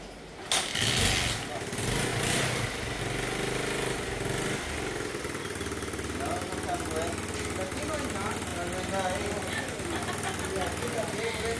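A small single-cylinder four-stroke Bajaj Platina motorcycle engine starts about a second in, is revved briefly, then settles into a steady idle.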